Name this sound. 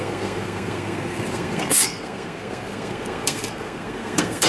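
metal cover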